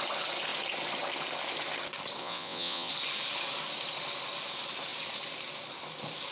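Beaten eggs sizzling in hot oil in a wok, the sizzle slowly dying down as the egg sets. A few light clicks of utensils against the wok.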